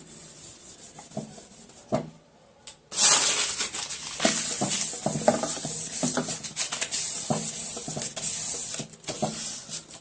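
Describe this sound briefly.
A bare hand rubbing across a whiteboard in repeated strokes, wiping marker off it.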